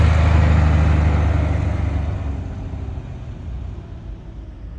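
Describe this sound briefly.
Classic diesel lorries driving past one after another, each engine note swelling as it nears and fading as it goes.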